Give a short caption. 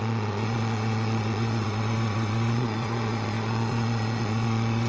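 Excavator engine running at a steady speed, one even drone with no change in pitch.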